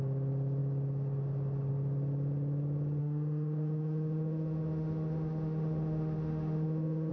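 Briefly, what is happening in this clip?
Shelby GT500 V8 engine heard from inside the cabin at speed on a race track, its pitch climbing slowly under sustained throttle.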